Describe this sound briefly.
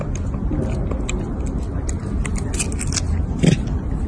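A macaque biting and chewing a green fruit: a run of crisp clicks and crunches.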